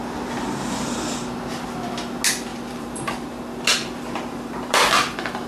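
Sharp clicks and snaps of a 7-inch tablet's back cover being pried open with a small screwdriver: single clicks, then a quick cluster of clacks near the end as the metal back panel comes free.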